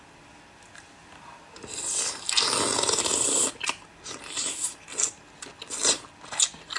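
Close-up eating sounds: a long, loud wet slurp at a sauce-dipped, donut-shaped food starting about one and a half seconds in. After it comes a run of short, sharp lip smacks and chewing clicks.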